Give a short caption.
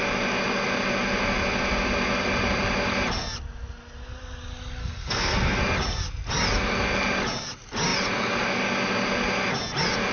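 RC model boat's electric drive motor running under throttle with a steady, many-toned whine. It cuts out briefly several times as the throttle is eased off.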